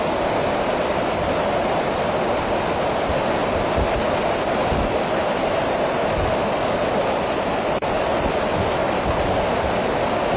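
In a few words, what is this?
aircraft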